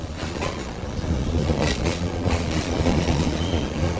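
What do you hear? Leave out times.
Passenger train running at speed, heard at an open carriage window.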